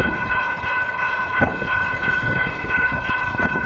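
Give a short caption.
Freight train cars rolling past: tank cars, a boxcar and a covered hopper, their wheels rumbling and clicking steadily over the rail, with a steady high ringing tone throughout.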